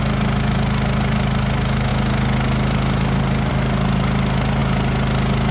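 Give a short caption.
Woodland Mills HM126 portable sawmill's engine running steadily at constant speed while its band blade cuts through a cedar log, throwing sawdust.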